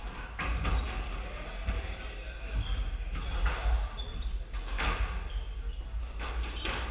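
Squash ball being hit and bouncing off the court, several sharp knocks with a cluster about four and a half seconds in, with short sneaker squeaks on the hardwood floor over a steady low hum.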